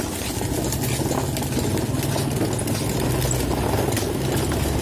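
Plastic wheels of a push-along ride-on toy car clicking and rattling over a concrete road as it is pushed. A low steady engine hum comes in under it about a second in.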